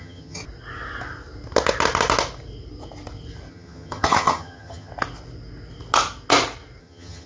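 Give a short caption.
Small hard-plastic miniature toy kitchen pieces, a stove and a microwave, being handled: short plastic clicks, taps and rattles that come in about ten scattered bursts.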